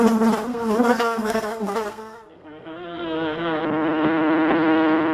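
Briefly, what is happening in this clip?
Honey bees buzzing, in several recordings cut together. First comes a dense, even hum of many bees.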